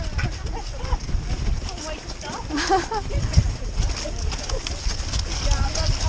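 Horses moving along a muddy track, their hooves thudding unevenly, with faint voices of nearby riders.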